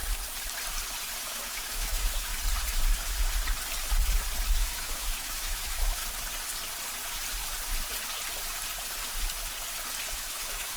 wugu, New Taipei City - The sound of running water
新北市 (New Taipei City), 中華民國, 3 July, ~17:00